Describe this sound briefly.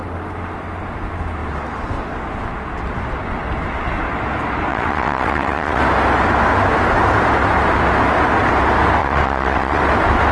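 Open-top tour bus on the move.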